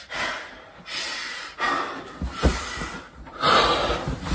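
A man breathing heavily, several long noisy breaths in and out, with a short thump about two and a half seconds in.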